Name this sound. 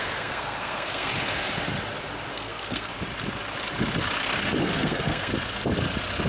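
train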